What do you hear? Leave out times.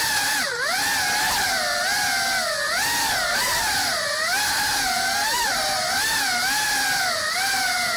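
Brushless motors and propellers of a GEPRC CineLog35 cinewhoop FPV drone whining in flight, heard from its onboard camera, the pitch rising and falling constantly with the throttle.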